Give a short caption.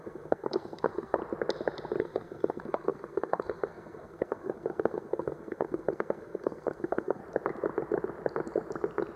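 Amplified bubbling and crackling of liquid from water-filled glass cylinders and tubing: a dense, continuous stream of rapid small pops held in a narrow middle band.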